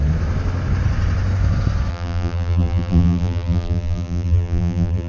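Road traffic passing close by: a car and a flatbed work truck driving past, their engines giving a steady rumble.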